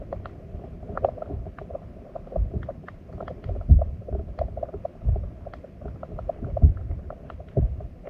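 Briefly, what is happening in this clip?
Stream water heard underwater: a muffled steady flow with many small clicks and ticks and a few low thumps.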